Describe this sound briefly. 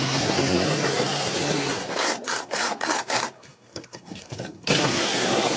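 Electric jigsaw cutting through an OSB board, its motor running steadily.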